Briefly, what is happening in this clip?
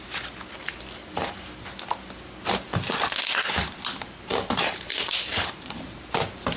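Slime being squeezed and pressed by hand, giving irregular crackling pops and squelches.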